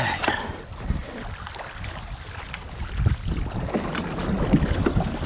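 Water splashing and sloshing around a folding kayak being paddled, with a brighter splash about half a second in and wind rumbling on the microphone.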